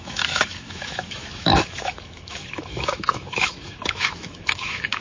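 Pig bobbing for apples in a bowl of water: irregular wet chewing, smacking and snuffling, with one louder noise about one and a half seconds in.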